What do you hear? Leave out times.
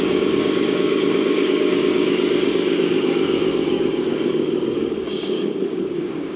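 Kabolite 970 RC hydraulic excavator running with a steady mechanical drone whose pitch swells and falls as it works.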